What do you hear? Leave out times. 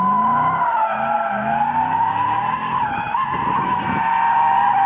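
Chevrolet Camaro SS drifting.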